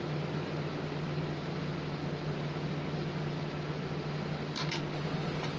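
Steady low mechanical hum with hiss, like a running fan. Two sharp little clicks come about four and a half seconds in, and a fainter one shortly after.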